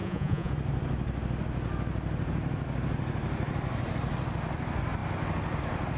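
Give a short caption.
Road traffic noise: a steady low hum of car engines with a continuous hiss over it.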